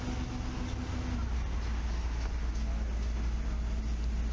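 Steady low rumble of street traffic and vehicle engines, with a faint engine hum over it.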